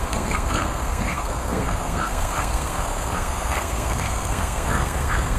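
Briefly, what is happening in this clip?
Garden hose jet spraying water across a lawn, a steady hiss, with wind rumbling on the microphone. Short faint chirps and a few sharp clicks are scattered through it.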